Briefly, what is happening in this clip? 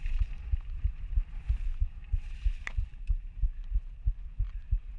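A downhill mountain bike ridden fast over rough grass, heard through an action camera's microphone: a stream of rapid, uneven low thumps from wind buffeting and jolts of the bike.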